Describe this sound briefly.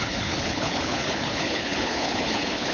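Long freight train of open-top wagons passing close at speed: a loud steady rumble and rattle of wheels and wagons on the rails.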